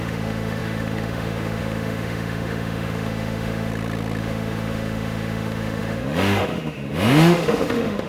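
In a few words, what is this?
car exhaust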